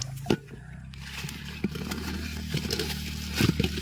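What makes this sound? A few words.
leaves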